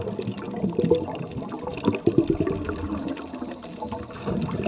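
Muffled water sound as heard underwater: an irregular low rumbling and bubbling, with a louder cluster of bubbling knocks about two seconds in.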